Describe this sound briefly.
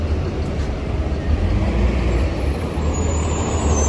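Cummins ISM diesel engine of a 2006 NABI 40-LFW transit bus running with a steady low rumble.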